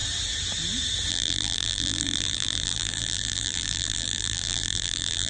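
Steady, unbroken drone of insects in the surrounding woods, a high continuous trill, over a low rumble. A couple of faint, short low glides sound about a half and one and a half seconds in.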